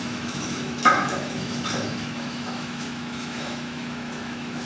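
Pliers clinking against a steel cotter pin and fitting, with one sharp clink about a second in and a few lighter clicks after it, over a steady low hum.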